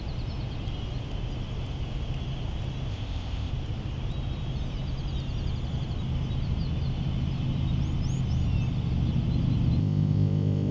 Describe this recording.
Laysan albatross soundscape ... Sand Island ... Midway Atoll ... recorded in the lee of the Battle of Midway National Monument ... open lavalier mics either side of a furry table tennis bat used as a baffle ...laysan albatross calls and bill clapperings ... very ... very windy ... some windblast and island traffic noise ...